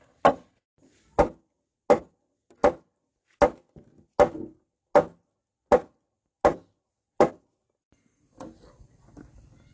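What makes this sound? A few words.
wood striking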